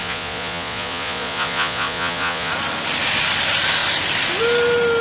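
Double Ferris wheel ride running, with a short run of light clicks, then a loud hiss about three seconds in that lasts about two seconds. Near the end a rider lets out a long whoop that slowly falls in pitch.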